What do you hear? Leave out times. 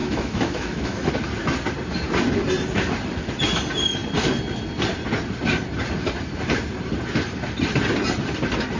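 Moving trains running side by side, heard from an open coach doorway: a steady rumble of steel wheels on rail with rapid clickety-clack.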